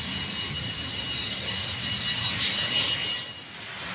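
Jet aircraft engines running: a steady high whine over a low rumble, the whine dropping away a little before the end.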